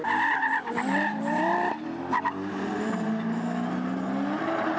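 Drift car engines revving hard and changing pitch as the cars slide, with tyres squealing loudly for the first couple of seconds.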